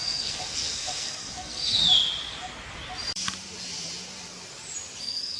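Forest birds calling over a steady hiss of forest background: a few short, down-slurred whistled notes, the loudest about one and a half seconds in, with more short high notes near the end. Through the first half a faint low note pulses about four times a second. A click and a sudden change of background come a little past halfway.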